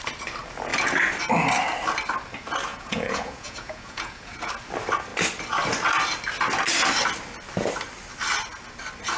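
Metal clinks, taps and rattles as a small-engine carburetor is twisted by hand to work its throttle linkage free. A sharper knock comes about six and a half seconds in.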